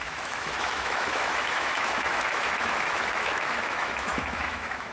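Audience applauding: many hands clapping together, starting at once, holding steady, then dying away near the end.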